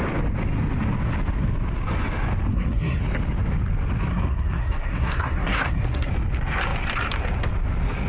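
Wind buffeting the microphone, a steady low rumble, with a few faint clicks and rustles about five seconds in and again near the end as the remote starter switch's clip leads are handled.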